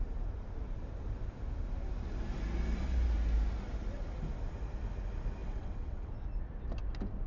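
Steady low rumble of a car and street traffic, swelling about three seconds in, with a couple of light clicks near the end.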